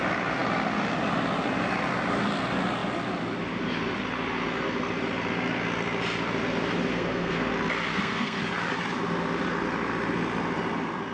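Police water cannon truck running, a steady engine drone under a broad steady hiss from its water jet.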